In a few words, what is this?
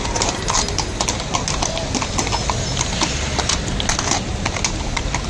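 horse hooves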